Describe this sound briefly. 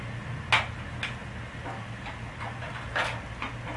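Scattered light clicks and taps of a GPS mount and its power cable being handled and fitted on motorcycle handlebars.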